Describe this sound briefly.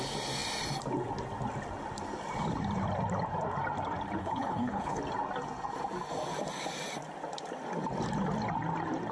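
Scuba diver breathing through a regulator underwater.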